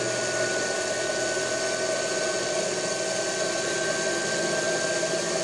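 Washing-machine universal motor running very fast on a 12 V battery with its field winding supply removed: a steady whir with a faint high whine that rises slowly as the motor keeps gaining speed.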